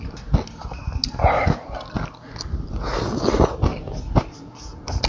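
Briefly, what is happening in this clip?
Close-miked chewing of a mouthful of beef rice noodles: wet mouth clicks and smacks keep coming.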